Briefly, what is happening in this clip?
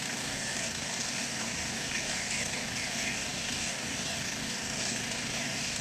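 Compact farm tractor engine idling steadily.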